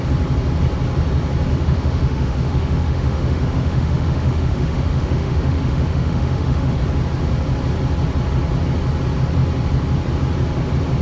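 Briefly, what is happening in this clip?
Gillig transit bus heard from inside the passenger cabin: a steady low engine and drivetrain rumble, with a faint steady hum above it.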